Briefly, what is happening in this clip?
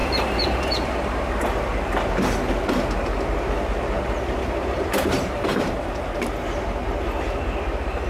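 Freight train rolling on the track, a steady rumble that slowly fades.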